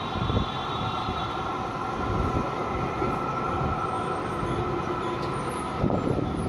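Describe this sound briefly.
Melbourne trams on street track. First a tram approaches with a steady high whine.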